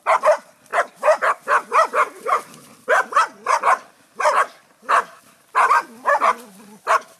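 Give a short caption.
Dog barking at a snake in the grass.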